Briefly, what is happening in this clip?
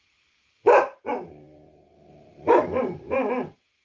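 A dog barking.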